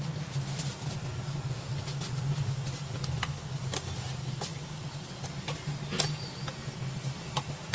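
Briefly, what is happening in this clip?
A steady low hum.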